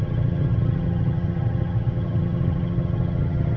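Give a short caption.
Excavator engine running steadily, heard from the cab, with a steady whine above it that shifts pitch slightly a few times as the machine is worked.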